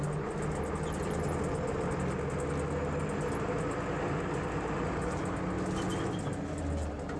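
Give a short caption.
Ikarus EAG E95 coach's Scania diesel engine running under way, heard from inside the passenger cabin along with tyre and road noise.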